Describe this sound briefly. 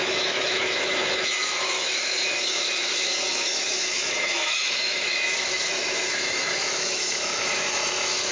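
Table circular saw running steadily and cutting through wooden blocks, a continuous hum under the rasp of the blade in the wood.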